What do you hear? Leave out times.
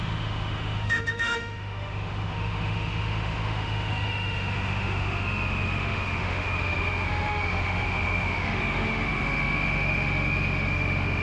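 Parade vehicles passing: a heavy engine running steadily underneath.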